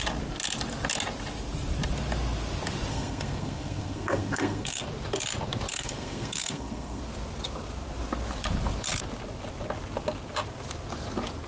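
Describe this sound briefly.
Irregular clicks, knocks and scrapes of hand tools and parts being worked in a car's engine bay, in bursts.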